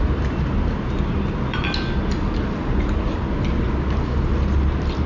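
Tableware clinking while two people eat by hand, with one ringing metal clink about two seconds in and small scattered clicks, over a steady low background hum.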